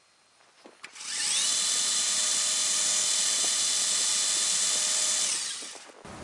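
Metal lathe starting up, its whine rising as the chuck spins up about a second in, then running at a steady high-pitched whine and winding down with a falling pitch near the end.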